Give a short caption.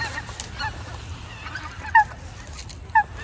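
Geese honking: a string of short calls.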